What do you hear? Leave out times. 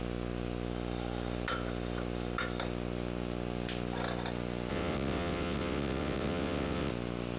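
A steady electrical hum with many even overtones runs throughout. Over it come a few light clicks of steel tools, a square and a gauge block, set against an angle plate on a surface plate.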